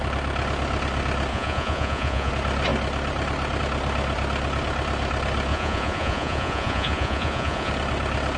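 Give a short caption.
Diesel engine of digging machinery running steadily with a low drone.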